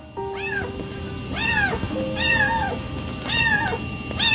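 A kitten about seven weeks old meowing over and over, about five short calls roughly a second apart, each rising and then falling in pitch.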